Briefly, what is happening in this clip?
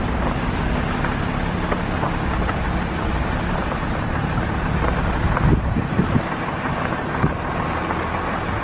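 A vehicle rolling slowly along a gravel road, a steady low engine and road rumble with wind on the microphone and occasional small ticks.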